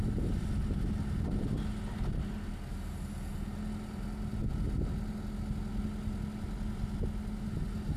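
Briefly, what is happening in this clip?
Small crawler excavator's diesel engine running with a steady low hum over an uneven rumble.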